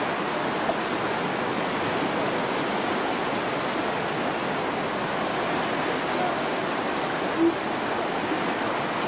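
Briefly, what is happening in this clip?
Turbulent white-water surf churning against rocks, a steady unbroken rush of water.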